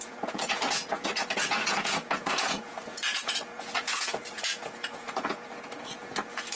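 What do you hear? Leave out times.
A flat metal pry bar scraping and levering a wallboard panel off the wall, with dense, irregular clatter, scraping and cracking as the board tears away. A faint steady hum runs underneath.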